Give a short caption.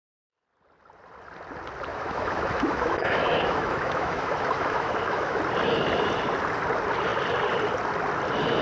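Shallow creek running over rocks.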